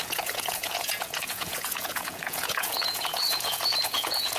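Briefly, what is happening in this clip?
Two boxer dogs eating smoked salmon from stainless steel bowls: continuous wet chomping and licking, with clinks of their muzzles against the metal bowls.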